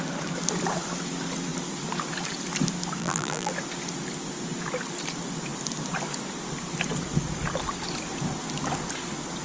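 Kayak being paddled on calm water: paddle strokes with small splashes and water drips against the hull. A steady low hum runs underneath.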